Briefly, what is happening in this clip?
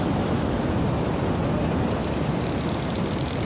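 A fast mountain river rushing over boulders in whitewater rapids, a loud, steady wash of noise.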